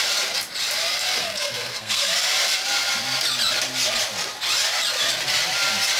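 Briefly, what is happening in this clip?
Small electric motor and gearbox of a 1980s Tandy radio-controlled pickup truck whining as it drives, the pitch repeatedly rising and falling with the throttle.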